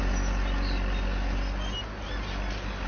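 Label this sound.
excavator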